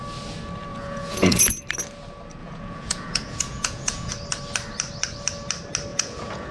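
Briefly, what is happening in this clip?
Metallic clinks and clatter as a motorcycle disc brake caliper and tools are handled during refitting.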